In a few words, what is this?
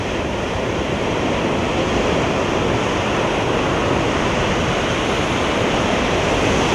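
ocean surf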